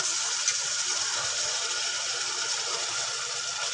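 Raw meat pieces dropped into hot ghee and fried onions in an aluminium pressure cooker, sizzling as they land. The sizzle starts suddenly and holds steady.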